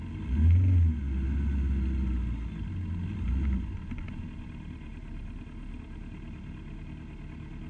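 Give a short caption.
Motorcycle engine running under way, with a steady low rumble.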